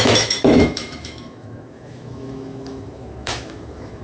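A fabric bag being handled on a cutting mat: cloth rustling for the first half-second, then a single knock against the table. After that it is quiet apart from one small click near the end.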